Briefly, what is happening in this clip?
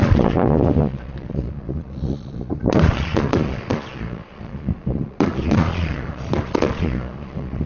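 Aerial fireworks shells bursting one after another: sharp bangs, each with a rumbling tail.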